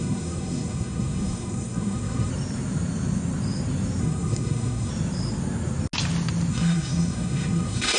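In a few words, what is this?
file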